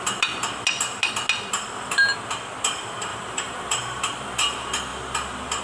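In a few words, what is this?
hand tool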